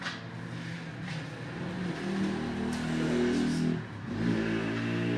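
A motor vehicle's engine speeding up, its pitch climbing, dropping sharply about three and a half seconds in, then climbing again and holding steady.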